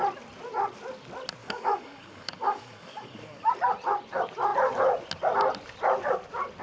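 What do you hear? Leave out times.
Dogs barking.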